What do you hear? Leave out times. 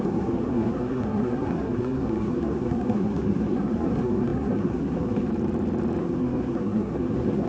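Drag-racing motorcycle engines idling loudly and steadily at the starting line.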